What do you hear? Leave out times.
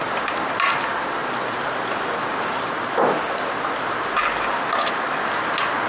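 Scattered small clicks and taps of wired potentiometers being handled and pushed through their holes in a wooden guitar body's control cavity.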